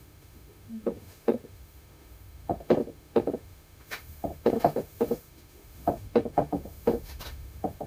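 Paintbrush dabbing and stroking on a stretched canvas: a string of short, soft knocks, two or three a second, starting about half a second in.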